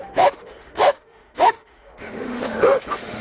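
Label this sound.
dog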